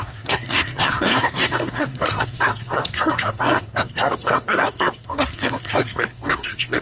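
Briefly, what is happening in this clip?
A flock of domestic ducks, Indian runners among them, quacking in a constant chatter of short rapid calls.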